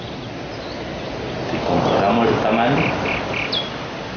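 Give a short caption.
Bonsai scissors snipping off the new candles of a Japanese black pine.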